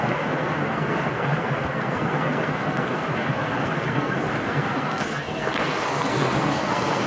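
Shallow mountain stream flowing steadily over rocks, a constant rush of water.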